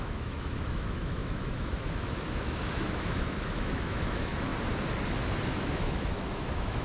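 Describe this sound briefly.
Ocean surf breaking and washing up the beach, with wind rumbling on the microphone.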